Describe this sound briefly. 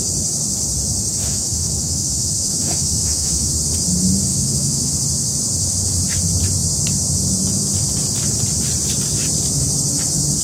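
A steady, high-pitched chorus of insects, unbroken throughout, with a few faint ticks and rustles over it.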